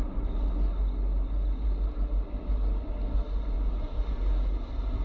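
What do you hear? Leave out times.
Steady low wind rumble on the microphone of a camera mounted on a moving e-bike, with a faint steady hum above it.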